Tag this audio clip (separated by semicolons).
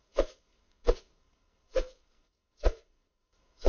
fast; fight; Punch; swoosh